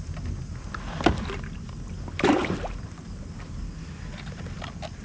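A bass released over the side of a kayak splashes into the river about two and a half seconds in, the loudest sound here. About a second earlier there is a sharp knock, and light clicks and knocks of gear against the kayak come later.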